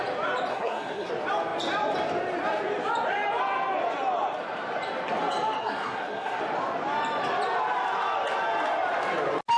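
Court sound of a live college basketball game: a ball dribbling on hardwood, sneakers squeaking and voices in the crowd, in a large echoing gym. About nine and a half seconds in, the sound cuts out for a moment and picks up again at another game.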